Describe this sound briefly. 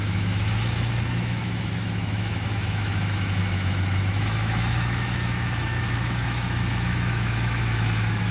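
Engine of a small tracked rice carrier running at a steady speed as it drives across the field loaded with sacks, a constant low drone.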